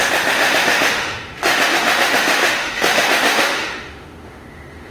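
Electric P90 gel blaster firing full-auto in its fast 'ultra mode', giving three long bursts of rapid shots. The firing stops about four seconds in.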